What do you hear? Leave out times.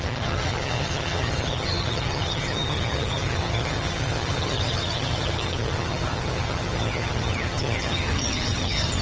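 Countryside ambience: a steady low hum.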